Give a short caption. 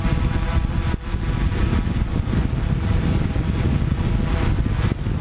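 DJI Mavic Pro quadcopter hovering on Mavic Pro Platinum low-noise propellers: a steady, loud whir from the four rotors, with several steady tones in it over a dense rushing noise.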